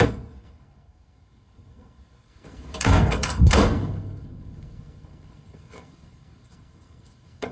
Sound effects > Objects / House appliances
Dryer Door Open & Close
Household dryer door being opened and closed.